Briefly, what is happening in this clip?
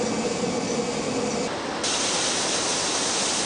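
The gearing and drive belt of an 18th-century water-powered corn mill running, with a steady rumble and hum.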